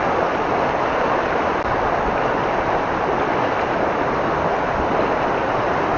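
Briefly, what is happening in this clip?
Steady rushing of flowing river water: an even hiss that holds the same level throughout.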